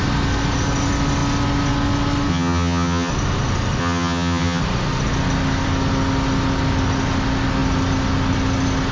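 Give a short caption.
1993 BMW E36 325i's M50B25 straight-six with aftermarket headers and exhaust, heard from inside the cabin at sustained high speed: a steady engine drone over tyre and wind noise.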